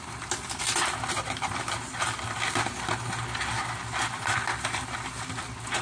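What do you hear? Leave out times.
Cardboard box of Deluxe mac & cheese being torn open at its top flap by hand.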